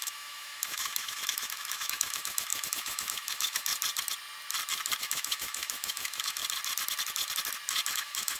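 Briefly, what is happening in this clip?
Latex paint being scraped off a painted wooden drawer by hand, peeling away in strips.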